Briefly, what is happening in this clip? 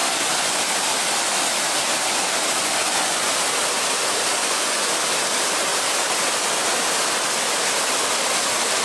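Small waterfalls in a rocky mountain stream, water pouring and splashing over the rocks in a steady, even rush.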